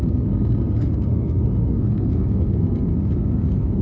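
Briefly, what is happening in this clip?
Airbus A321neo's two Pratt & Whitney PW1133G geared turbofans spooling up to takeoff thrust, heard from inside the cabin.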